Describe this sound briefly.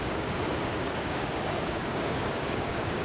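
White-water rapids and small falls rushing through a rocky river gorge.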